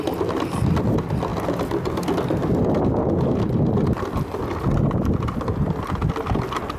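Wind buffeting the microphone, with footsteps and the wheels of a pulled cooler rattling and clattering over the wooden planks of a pier.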